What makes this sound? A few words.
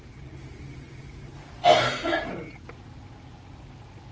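cough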